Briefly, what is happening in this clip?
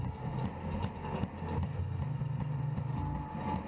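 Live rock band playing loud.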